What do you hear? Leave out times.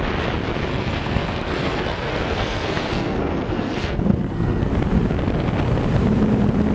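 Heavy wind buffeting on the microphone of a rider moving fast downhill, with a low hum from the vehicle that comes and goes and wavers a little in pitch.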